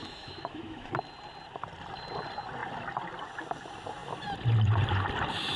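Underwater sound around a scuba diver: breathing through the regulator with bubbles gurgling, and scattered sharp clicks. A loud low rumble comes about four and a half seconds in, and a hiss near the end.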